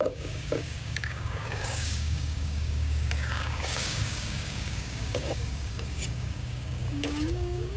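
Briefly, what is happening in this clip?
Tilapia pieces sizzling and simmering in their liquid in a wok, while a metal spoon scrapes and clinks against the pan, spooning the broth over the fish. A few sharp knocks of the spoon stand out.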